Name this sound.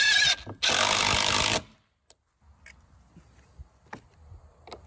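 power drill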